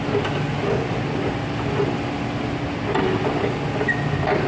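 Light metal clicks and knocks as a steel tube is set in the vise of an abrasive cut-off saw and the vise handle is worked, with two sharper clicks about three and four and a half seconds in. A steady low hum runs underneath.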